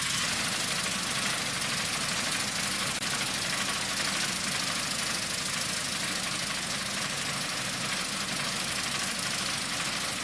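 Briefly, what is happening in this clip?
Massey Ferguson 385 tractor's diesel engine running steadily under load, driving a mounted wheat reaper and threshing chopper, with a dense steady rushing noise from the cutting and threshing machinery.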